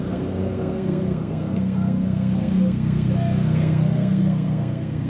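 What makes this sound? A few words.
voices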